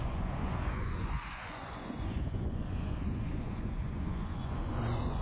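Continuous rushing roar of road and wind noise from a moving vehicle, easing slightly about one and a half seconds in.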